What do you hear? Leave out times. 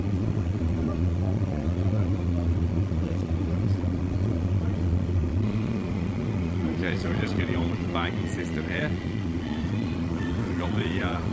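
Steady low machine hum.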